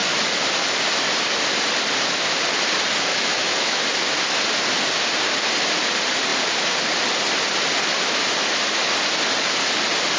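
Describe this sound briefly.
Rushing water of a spring-fed river, a steady even rush.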